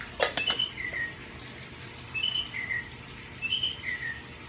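A glass lid is set onto a stainless steel saucepan with a couple of sharp clinks about half a second in. A bird then calls three or four times, each call a short high note followed by a lower, falling one.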